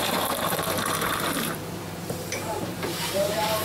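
Hot water poured from a kettle into a mug onto a tea bag: a steady splashing hiss for about a second and a half that then stops.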